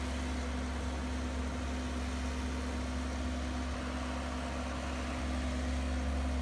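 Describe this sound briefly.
Caterpillar tracked hydraulic excavator's diesel engine running steadily as it digs and loads dirt, with a deep hum under it and the level swelling several times as the machine works.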